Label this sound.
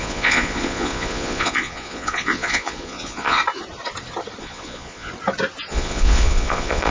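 hand tools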